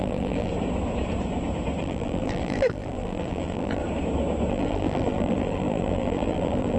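Norfolk Southern freight train of Triple Crown RoadRailer trailers rolling past at speed: a steady, loud rumble of wheels on rail, with a brief sharp sound about two and a half seconds in.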